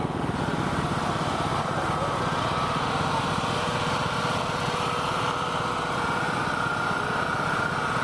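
Small engine of a riding lawn tractor running steadily at a constant pace.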